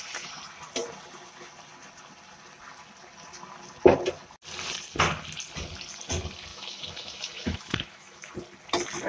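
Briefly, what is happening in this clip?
Steel spoon stirring and scraping chicken and potato curry around a hot wok, in irregular strokes over a steady sizzle.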